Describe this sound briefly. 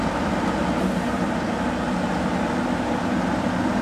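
Heavy farm tractor diesel engines running steadily.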